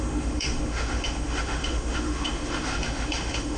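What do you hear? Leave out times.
Table knife sawing through a pork chop on a plate, the blade and fork giving a run of faint ticks and scrapes against the plate.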